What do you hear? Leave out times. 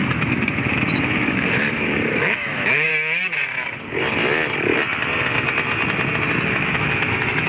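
Several off-road motorcycle engines revving hard, their pitch rising and falling again and again under heavy throttle as the bikes are forced up a steep, muddy hill climb.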